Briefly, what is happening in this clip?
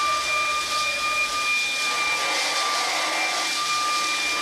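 Cordless stick vacuum running steadily with a high motor whine over a rushing hiss while its lit brush head is pushed over a rug.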